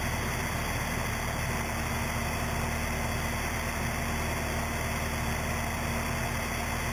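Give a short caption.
Cessna 172's piston engine and propeller running steadily in flight, heard from a strut-mounted GoPro with heavy wind rush over the housing. The steady hum never changes in pitch.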